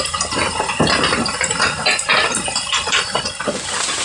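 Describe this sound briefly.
A spatula scraping and clinking in a wok as fried rice is stirred over a wood fire.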